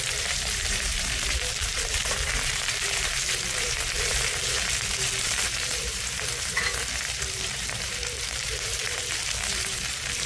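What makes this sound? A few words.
sizzling meat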